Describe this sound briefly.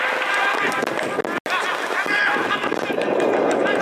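Indistinct voices of cricketers calling out across the field between deliveries.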